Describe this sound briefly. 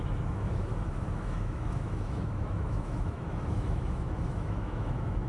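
Steady low rumble of a car's engine and road noise heard from inside the moving vehicle, with the traffic of the street around it. A few short, faint high tones come and go.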